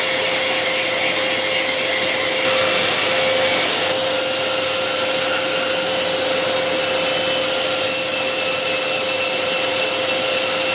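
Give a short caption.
A vacuum cleaner running steadily together with a small handheld belt sander, set to low speed, sanding a small wooden part.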